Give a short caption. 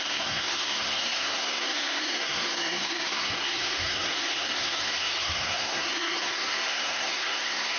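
iRobot Roomba 650 robot vacuum cleaner running on a tiled floor: the steady whirr and whine of its vacuum motor and brushes.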